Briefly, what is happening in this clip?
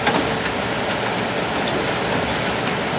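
Light rain falling: a faint steady hiss with single drops ticking now and then.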